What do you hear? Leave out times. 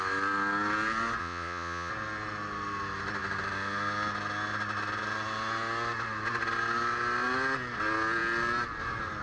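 KTM EXC 300's single-cylinder two-stroke engine pulling hard on track, heard from onboard the bike.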